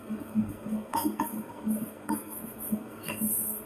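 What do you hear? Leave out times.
Marker on a whiteboard while writing: faint scuffing strokes and a handful of sharp clicks as the tip taps the board.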